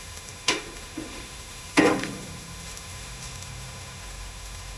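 Steady sizzle of food frying on a Blackstone flat-top griddle. Two sharp clacks cut through it, about two-thirds of a second in and again about two seconds in. The second is louder and rings briefly.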